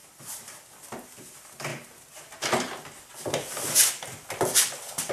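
Plastic interior door trim panel of a minivan being handled and worked off the door: a string of irregular clicks, knocks and rattles, loudest a few seconds in.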